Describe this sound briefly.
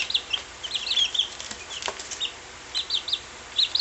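Week-old chicks peeping.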